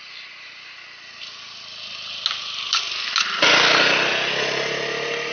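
Three sharp metallic clicks about half a second apart, then a machine starts abruptly and runs with a steady hum and a loud hiss that eases off slowly.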